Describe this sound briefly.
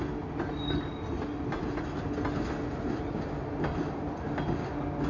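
A passenger train's double-deck coaches rolling past, their wheels clicking steadily over the rail joints.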